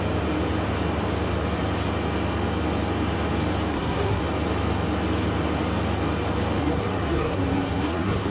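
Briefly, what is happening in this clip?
Butter sizzling steadily on a hot electric grill under grilled cheese sandwiches, over a steady low hum, with a few faint clicks.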